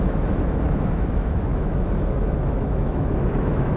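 Falcon 9 first stage's nine Merlin engines heard from the ground during ascent: a steady, dense low rumble.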